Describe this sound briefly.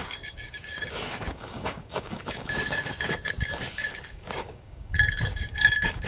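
A dog digging in dry dirt with its front paws.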